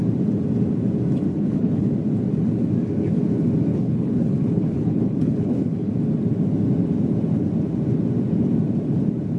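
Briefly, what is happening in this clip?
Boeing 737 taking off and climbing, heard inside the cabin from a window seat over the wing. Its CFM56 turbofan engines at high thrust make a loud, steady low rush and rumble.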